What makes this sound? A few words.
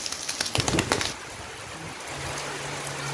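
rain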